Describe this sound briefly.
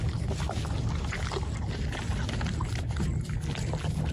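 A horse chewing and crunching sweet feed from a concrete trough, with many small irregular crunches and clicks over a steady low rumble.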